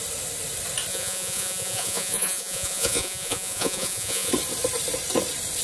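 Chopped tomato and onion frying in oil in a stainless steel pot, with a steady sizzle. From about two seconds in, a metal spoon clinks and scrapes against the pot as the sofrito is stirred.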